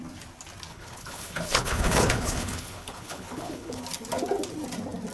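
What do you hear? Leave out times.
Domestic high-flying pigeons (Aseel flyers) cooing in a small loft.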